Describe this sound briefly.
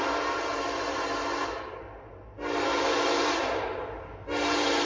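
Norfolk Southern diesel locomotive's air horn sounding three blasts as the freight train approaches.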